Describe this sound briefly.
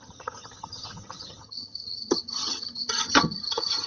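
A metal spatula scraping and knocking against an aluminium pot as mango jam is stirred, with several sharp knocks.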